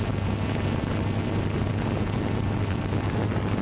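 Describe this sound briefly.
Steady motor and propeller noise from the aircraft carrying the camera, mixed with wind rushing over the microphone.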